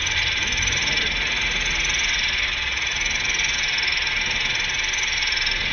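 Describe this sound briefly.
Cordless drill running steadily as an Irwin diamond drill bit grinds into ceramic tile near its corner.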